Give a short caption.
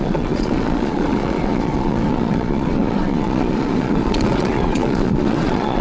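Riding noise of an electric mountain bike on a trail of dry leaves: tyres rolling and crunching over leaves and dirt, with a faint steady whine from its Bosch Performance CX drive motor.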